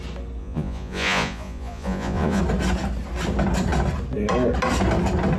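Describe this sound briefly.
Wooden spatula scraping and stirring minced onion, garlic and ginger in butter in a nonstick frying pan. The strokes come in an uneven rasping run.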